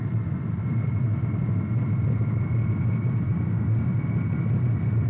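Lockheed C-5A Galaxy's four General Electric TF39 turbofan engines at takeoff power during the takeoff roll: a loud, steady low rumble with a thin high whine over it.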